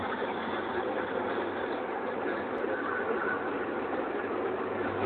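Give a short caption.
Steady engine and road noise heard inside the cabin of a BMW car driving at highway speed.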